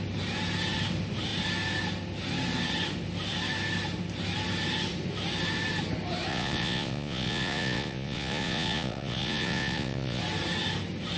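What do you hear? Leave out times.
UV printer printing.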